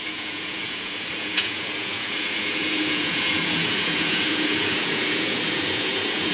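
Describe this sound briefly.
NS ICMm (Koploper) electric multiple unit approaching and passing close by, a steady rush of wheels on rail with a low hum that grows gradually louder.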